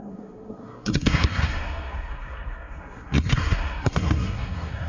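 Aerial firework shells bursting: a quick cluster of sharp bangs about a second in, then another run of bangs from about three seconds on, each followed by a rolling echo.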